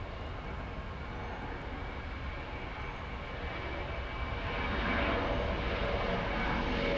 Soundscapes > Urban
Airport, Exterior, Orlando International (MCO) June 2024
Exterior, Orlando International Airport (MCO) 5 June 2024, around 7PM. Unprocessed stereo recording near a runway in the "Commercial Parking Lot" used by taxis, buses, and other shuttle services. You can hear passenger jets taking off and landing, some automobiles driving by, and taxi and uber drivers speaking in the background. Also some birds chirping along with other random sounds. The runways are oriented north to south. Microphones were facing east. I estimate the closest runway was about a mile away. That day the jets were approaching from the north and departing to the south. Edited to eliminate wind noise, but some remains. Volume raised. Otherwise, no EQ, Compression, or other processing was used. I would like to check it out.
Airport, Ambience, Exterior, Field-Recording, Passenger-jet